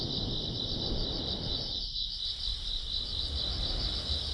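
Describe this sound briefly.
A steady, high chirring chorus of insects over a low rumble.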